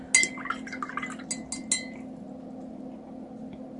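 Watercolour brush being rinsed in a glass water jar: a few sharp clinks of the brush against the glass, one with a brief ring, and a little water swishing, all in the first two seconds, then quiet room tone.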